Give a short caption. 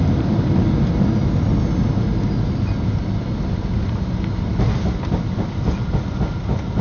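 Cabin sound of a Boeing 737-800 on its landing rollout.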